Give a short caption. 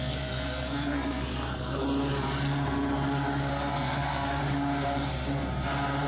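Drain-cleaning truck's machinery running loudly and steadily.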